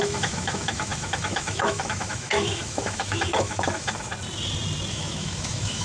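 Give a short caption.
Onion and spice masala frying in oil in a stainless steel kadai, stirred with a spatula that knocks and scrapes against the pan in sharp clicks.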